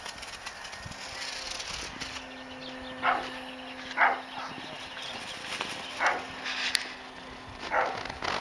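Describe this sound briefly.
A dog barking.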